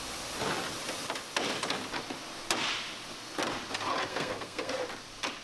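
Thermoformed ABS plastic sheet being scored and broken off by hand: irregular sharp cracks and knocks with bursts of scraping.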